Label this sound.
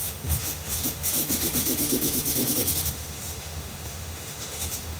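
colouring pencil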